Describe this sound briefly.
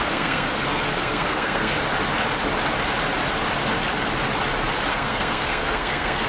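Steady rain falling, an even, unbroken hiss with no pauses.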